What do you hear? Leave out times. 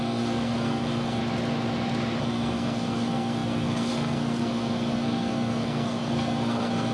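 Steady mechanical hum with a few low, even tones, like a running fan.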